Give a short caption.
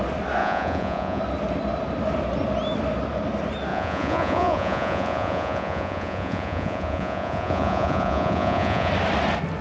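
Stadium crowd noise from a large football crowd: a steady mass of chanting and shouting.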